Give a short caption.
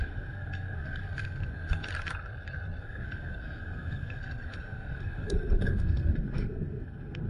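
Bicycle being ridden: a steady low rumble under a constant high hum, with frequent rattles and clicks from the bike over bumps.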